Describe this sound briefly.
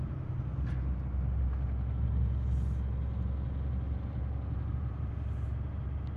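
Steady low engine and road rumble of a vehicle driving along, heard from inside the cab.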